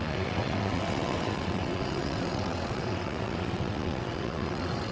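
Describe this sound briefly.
Wind rumbling on the microphone, with the faint steady whine of a small foam RC plane's drone motors flying overhead.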